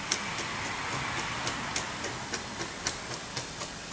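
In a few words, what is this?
toothpick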